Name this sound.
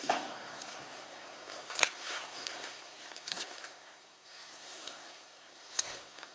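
footsteps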